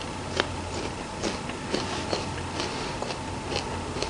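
A person chewing a bite of fresh fruit: faint, short crunching clicks scattered through, over a low steady room hum.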